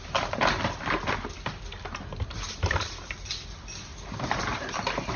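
Groceries being unpacked by hand: paper-carton boxes of chicken broth set down on a stone kitchen counter and a paper grocery bag rustling, heard as a string of light knocks and rustles.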